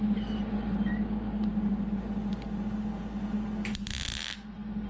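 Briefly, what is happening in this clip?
Steady hum from a tool held at the aluminium turbo actuator housing, with small metal clicks and scrapes as a pick works at the part in the vise.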